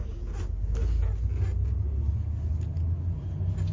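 Low, steady rumble of a passenger van heard from inside its cabin.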